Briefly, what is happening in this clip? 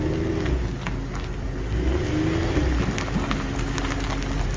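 A car engine running with a steady hum, its pitch briefly rising and falling a couple of times.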